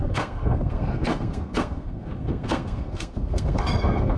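Girsan MC P35, a 9mm Hi-Power-pattern pistol, fired in a slow string of about eight shots, roughly half a second to a second apart. A brief ringing tone follows one shot about four seconds in, over a steady low rumble.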